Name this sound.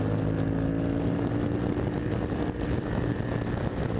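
motorcycle engine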